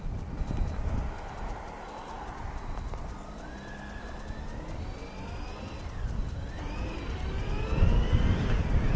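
Honda Hornet 900 motorcycle's inline-four engine pulling away from a junction and accelerating, over road and wind rumble. From about three seconds in, its whine climbs in pitch through the gears, dipping at each of two quick gear changes, then climbs again.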